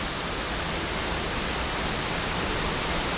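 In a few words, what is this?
waterfall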